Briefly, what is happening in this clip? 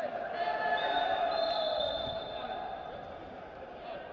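Voices talking and calling out in a large echoing sports hall.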